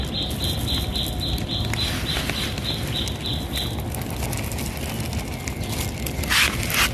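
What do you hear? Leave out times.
Cats eating dry kibble off a wooden floor.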